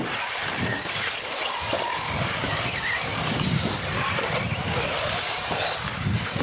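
Radio-controlled off-road model buggy running laps on a track, its motor rising and falling in pitch with speed over a steady background hiss.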